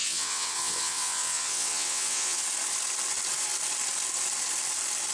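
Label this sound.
water tap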